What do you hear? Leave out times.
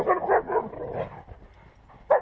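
German Shepherd barking and yelping in rough play with other dogs, in several short bursts with brief pauses between. It sounds terrible, but this is ordinary play noise, not aggression.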